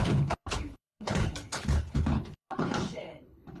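A pedestal fan being smashed: loud bangs and clatter, with a raised voice over them. The sound drops out abruptly twice in the first second or so.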